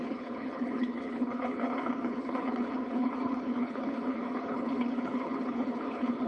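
Boat engine running steadily at low speed, a constant even drone.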